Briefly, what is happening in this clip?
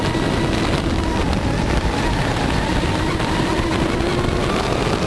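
A 10S electric RC offshore race boat running flat out, heard from on board: a steady motor whine that rises and falls slightly in pitch, over loud rushing water spray and wind.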